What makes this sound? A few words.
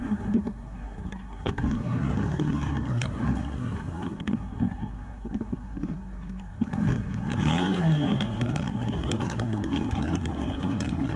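ATV engine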